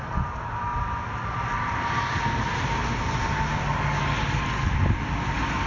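Towable boom lift's gasoline engine running steadily, with a steady high whine over it.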